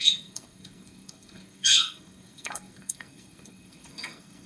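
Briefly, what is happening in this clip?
African grey parrot making short, scattered squawks and clicks.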